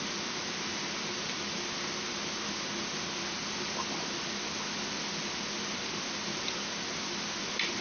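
Steady background hiss of room noise, even and unbroken, with no distinct sounds standing out.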